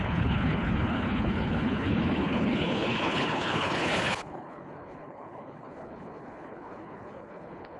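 Tu-22M3 bomber's twin NK-25 turbofan jet engines at takeoff power: a loud roar that grows brighter as the bomber lifts off close by. About halfway through it cuts abruptly to a quieter, duller jet noise of the bomber climbing away at a distance.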